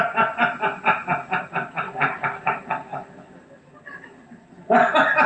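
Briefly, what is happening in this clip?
Group of people laughing in quick, even pulses, in two rounds.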